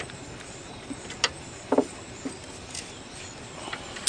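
A few light clicks and knocks of a hand and tools on the engine, then near the end a short run of rapid ticking from a ratchet wrench's pawl working the alternator's 14 mm pivot bolt.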